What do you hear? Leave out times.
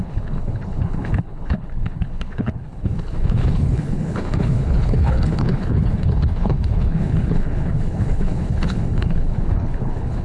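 Full-suspension mountain bike descending a rough dirt trail at speed, heard from a helmet-mounted camera: wind buffeting the microphone with a constant rumble, over many small knocks and rattles from the bike on bumpy ground.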